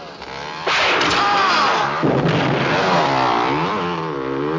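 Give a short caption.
Film soundtrack of vehicle engines revving, their pitch wavering up and down.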